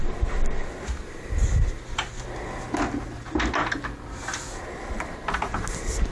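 Footsteps and camera-handling noise from someone walking through rooms with a handheld camera: scattered dull thumps and a few sharp clicks and knocks, the sharpest about three and a half seconds in, over a faint steady low hum.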